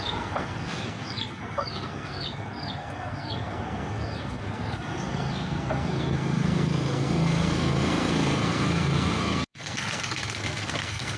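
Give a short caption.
Chick peeping.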